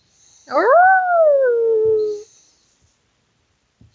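A small long-haired dog gives one howl of under two seconds, its pitch leaping up at the start and then sliding slowly down.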